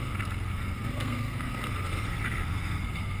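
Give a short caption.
ATV engine running steadily under way, its note shifting up and down in steps with the throttle.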